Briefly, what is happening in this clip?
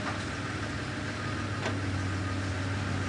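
Komatsu PC 210 LC hydraulic excavator's diesel engine and hydraulics working, with the Fendt 930 Vario tractor running beside it, as gravel is loaded into a dumper trailer.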